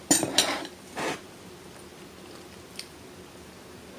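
A person chewing and biting a mouthful of rice noodles close to the microphone, a few short wet bursts in the first second or so, then a quiet room with a single small click about three seconds in.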